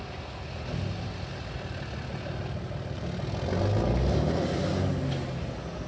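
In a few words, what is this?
pickup truck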